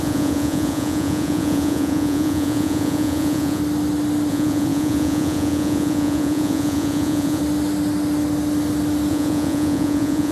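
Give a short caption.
Spray-painting booth machinery running steadily, a constant droning hum over an even rush of air, with the hiss of a compressed-air spray gun applying matt paint.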